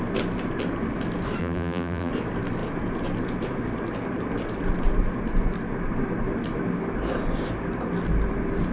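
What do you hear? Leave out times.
A hand squishing and mixing pakhala bhaat, cooked rice soaked in water, in a glass bowl. Many small wet clicks and sloshes of water among the rice, with a few louder knocks, over a steady background hum.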